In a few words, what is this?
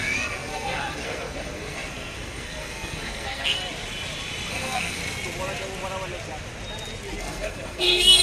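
vehicle horn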